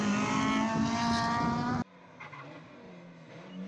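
Rally car engine revving hard close by, its pitch climbing as the car accelerates. About two seconds in the sound cuts off abruptly to a quieter, more distant car engine running steadily.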